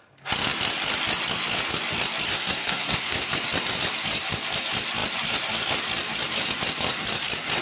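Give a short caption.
A corded 7.5 kg electric demolition hammer chisels concrete off a brick wall with rapid, continuous blows.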